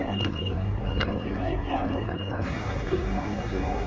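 Steady low rumble inside a light rail car standing at a platform with its doors open. A thin, steady high tone stops about two and a half seconds in, as a hiss comes in. Faint voices sound now and then.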